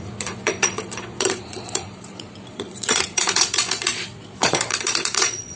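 Light metallic clicks and clinks of steel engine parts being handled in a motorcycle's aluminium crankcase, as a gear is worked onto its shaft. The clicks are scattered at first, then come in two quick rattling flurries about three and four and a half seconds in.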